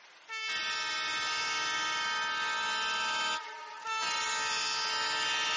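Train horn sounding two long blasts, each a chord of several steady tones at once. The first lasts about three seconds, and the second starts about half a second after it ends.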